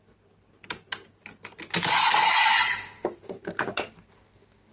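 Hard plastic toy parts clicking and scraping as the OOO Raise Buckles are handled and pulled off the DX Decade Driver belt. There are several sharp clicks, a louder rustling scrape lasting about a second, then a quick cluster of clicks.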